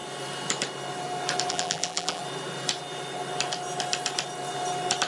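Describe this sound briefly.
Wood chisel being struck in quick runs of light, sharp taps as it cuts a notch into a hardwood board, over a steady background hum.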